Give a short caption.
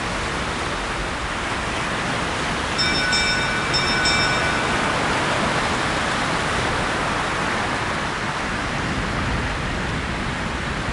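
Harbour ambience: a steady wash of surf that slowly swells and ebbs.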